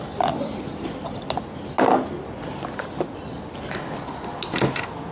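A handful of light knocks and clicks from plastic dolls and toys being handled and moved about, the loudest about one and a half seconds in.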